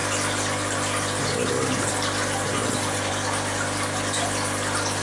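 Steady rush of running water from aquarium filtration and aeration, with a low steady hum underneath.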